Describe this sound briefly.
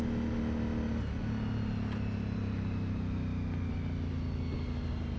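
Onboard sound of an Aprilia Dorsoduro 750's V-twin engine under way, the engine note rising under throttle and falling back several times.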